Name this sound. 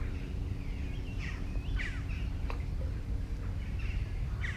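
bird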